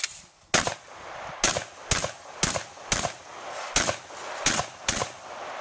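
Rapid gunfire from a shouldered long gun at steel targets: about eight loud shots roughly half a second apart, with a fainter shot just before the string.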